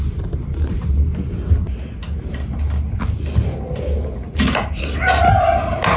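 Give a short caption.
Tap water running steadily into a bowl of bananas in a stainless steel sink as hands rub the fruit clean.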